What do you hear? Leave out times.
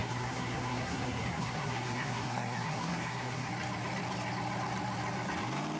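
A 1979 Camaro Z28's twin-turbocharged 540 cubic-inch V8 revving in the burnout box.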